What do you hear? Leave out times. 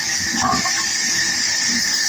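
Large vertical band saw running.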